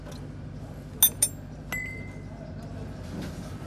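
Sharp metallic clinks as the engine oil drain plug is worked out by hand beneath the car: two quick clinks a little over a second in, then a third that rings briefly, over a steady low workshop hum.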